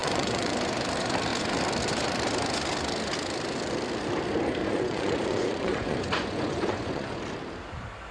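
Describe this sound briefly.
EMD SW8 diesel switcher locomotives passing close by with a loaded train, engines running under power along with wheel and rail noise.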